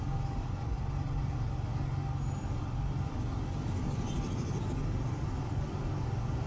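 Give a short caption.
Steady low rumble of a vehicle driving along a paved road, heard from on board.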